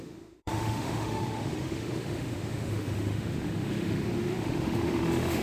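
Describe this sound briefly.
Steady rumble of street traffic, cars and motorcycles passing.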